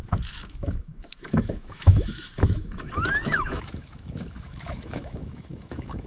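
Irregular knocks and thumps from handling in a fishing boat, over a low lapping and rumbling haze, with a brief chirp that rises and falls a little after two and a half seconds in.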